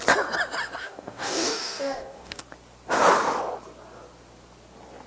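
A woman's faint, audible breaths: three short breaths, the loudest about three seconds in.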